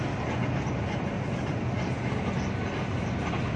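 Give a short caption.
Steady drone of a Hino RK8 R260 coach's diesel engine and tyres, heard from inside the cab while cruising at highway speed.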